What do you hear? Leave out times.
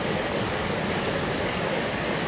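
Mountain stream rushing over boulders in small rapids, a steady, even rushing of water.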